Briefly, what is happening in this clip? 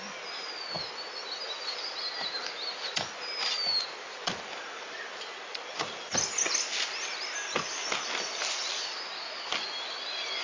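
A blade chopping on wood.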